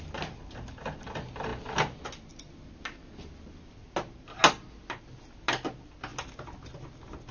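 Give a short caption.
Irregular light clicks and ticks of a hand screwdriver working the screws out of a laser printer's back panel.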